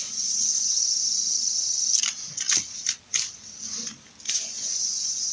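Light-up fidget spinner whirring faintly as a steady high hiss. The hiss drops out for about two seconds midway, with a few light clicks of fingers handling the spinner, then returns.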